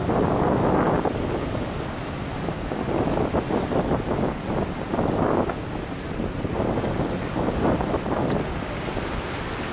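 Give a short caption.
Breaking surf washing over and around shoreline rocks in repeated surges.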